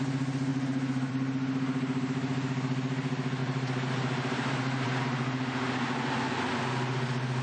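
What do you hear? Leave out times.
Class 55 Deltic diesel locomotive 55022 pulling away with its train, its twin Napier Deltic two-stroke engines running under power in a loud, steady low drone, with occasional clicks as the coaches roll past.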